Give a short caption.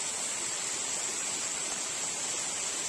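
Snowmelt-fed seasonal waterfall splashing over mossy rock ledges: a steady rush of falling water.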